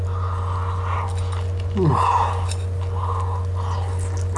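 Close-up chewing and mouth noises from a man eating a syrup-covered Eggo waffle, with a few light clicks. A steady low electrical hum runs underneath.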